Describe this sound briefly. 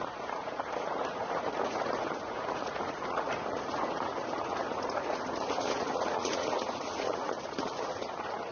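Car tyres rolling over a loose gravel road: a steady crunch with many small stones clicking and popping under the tread.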